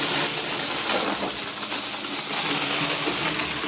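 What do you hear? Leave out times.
Upright bagless vacuum cleaner running on carpet, sucking up scattered small hard bits, with a dense rattling clatter of pieces over the motor's hum and hiss. The clatter swells and eases as the head passes through thicker patches.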